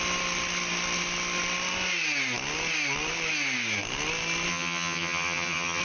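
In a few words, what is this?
brush cutter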